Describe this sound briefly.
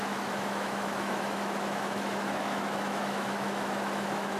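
A steady machine drone with a constant low hum running through it, unchanging throughout.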